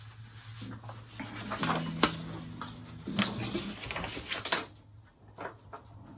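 Sheets of paper being handled and shuffled: rustling with a few light knocks and clicks, the sharpest click a little over one and a half seconds in, over a faint low steady hum.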